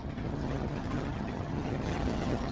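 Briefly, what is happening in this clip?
Cabin sound of a Scania K230UB single-deck bus under way, its five-cylinder diesel running, with road noise and rattling of interior fittings.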